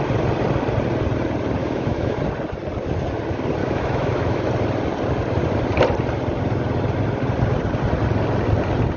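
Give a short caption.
Motorcycle engine running steadily while riding at low speed, with road and wind noise.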